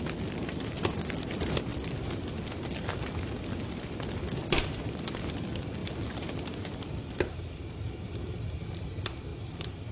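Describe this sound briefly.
Crackling fire.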